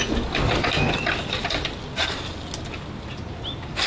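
Clicking and knocking of a small wooden coop door on metal hinges being worked open by hand, busiest in the first half and again near the end, with a couple of brief chirps from the young hens.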